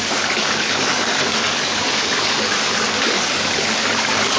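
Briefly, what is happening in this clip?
Water spilling from a small concrete fountain basin into a pool below.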